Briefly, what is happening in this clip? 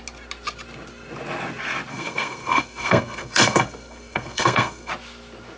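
A can of ham being opened by hand, metal on metal.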